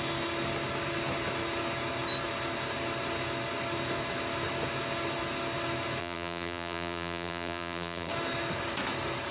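Steady background hiss with a low hum, the recording noise that viewers took for running water. Two sharp clicks come close together near the end.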